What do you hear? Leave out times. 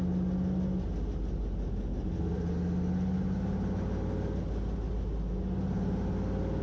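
Vintage modified race car's engine heard from inside the cockpit, running at low speed.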